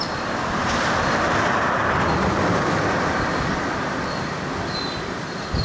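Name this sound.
wind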